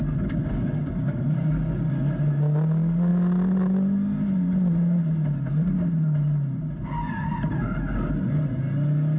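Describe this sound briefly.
Audi Quattro A2 rally car's turbocharged five-cylinder engine heard from inside the cockpit, its revs repeatedly climbing and dropping with gear changes and braking for corners.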